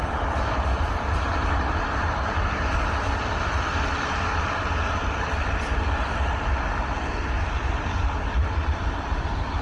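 Steady rumble of a long container freight train rolling away along the track, its wagons running on the rails.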